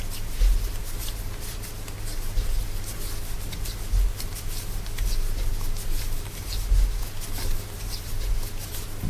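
Knitting by hand on circular needles: faint scattered clicks of the needle tips and rustle of the yarn as stitches are worked, over a low rumble with occasional dull bumps.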